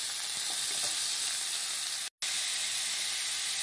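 Freshly added sliced vegetables sizzling in hot oil with cumin seeds in a karai: a steady hiss of frying. It cuts out for an instant a little over two seconds in.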